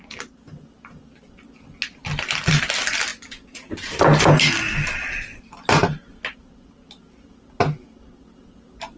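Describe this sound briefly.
Scattered clicks and taps of a computer mouse and keyboard at a desk.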